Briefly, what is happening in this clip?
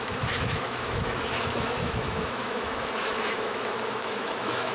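Many honeybees buzzing in the air around a colony being opened up in a wall: a steady hum, with a few knocks and scrapes as pieces of siding are pried off and handled.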